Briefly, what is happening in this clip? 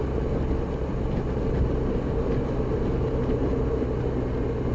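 Touring scooter's engine running at a steady cruising speed, mixed with wind and road noise, with no rise or fall in pitch.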